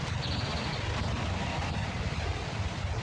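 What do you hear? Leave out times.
Outdoor ambience: a steady low rumble.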